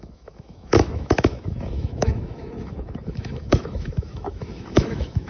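Firecrackers going off on the ground: about seven sharp bangs at irregular intervals, starting about half a second in, with fainter crackling between them.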